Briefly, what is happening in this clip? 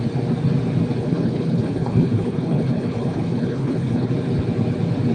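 Metal spatula scraping and clicking against a wok while stir-frying meat, over a steady low hum.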